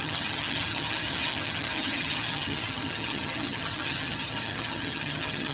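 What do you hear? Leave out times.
Flour-coated meat slices sizzling steadily as they shallow-fry in a little oil in a stainless steel wok over low heat.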